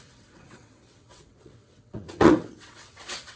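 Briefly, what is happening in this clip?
Hands handling MacBook packaging: the white cardboard box, paper insert and cable tray rustled and knocked.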